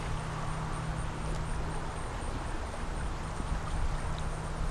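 Steady outdoor ambience: a continuous low rumble with an even hiss over it and a few faint ticks.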